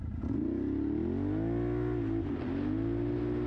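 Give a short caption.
Can-Am Renegade 1000R ATV's V-twin engine through dual Two Brothers exhausts.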